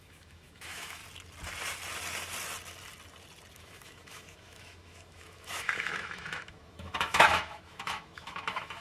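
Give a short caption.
A knife scoring the skin of raw pork belly on a paper towel: a run of short light cuts.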